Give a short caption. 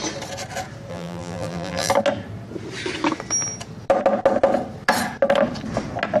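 Thin sheet-metal strip being cut with shears: a series of metallic snips and clinks.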